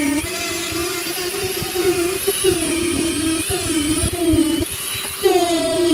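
Hand-held rotary tool spinning a coarse silicon carbide rubberized abrasive point against an opal, its motor whine wavering up and down in pitch as the point works the stone.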